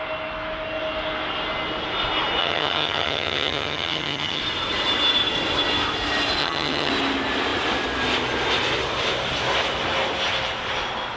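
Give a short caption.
Airbus A320neo jet airliners passing low on final approach: a steady jet whoosh with whining engine tones that shift in pitch as each aircraft goes by. There are two passes.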